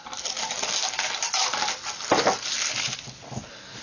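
A small metal tin being handled, with rustling, clinking and rattling, busiest in the first two seconds, a brief sharp clatter a little past the middle, then quieter.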